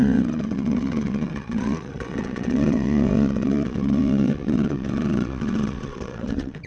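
Dirt bike engine revving, its pitch rising and falling again and again, then dropping away near the end.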